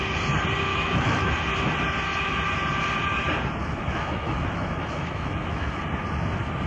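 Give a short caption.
Class 2EPB electric multiple unit running.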